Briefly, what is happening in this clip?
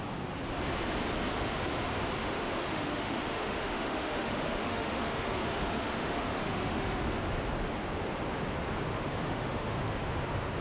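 Waterfall on a mountain stream rushing over boulders: a steady hiss of white water.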